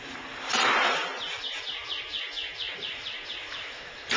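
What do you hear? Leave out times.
Epoxy dispensing gun being worked at the drilled holes.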